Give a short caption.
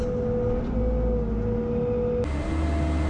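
E55 compact excavator running under work, heard from inside the cab: a steady engine rumble with a high whine on top.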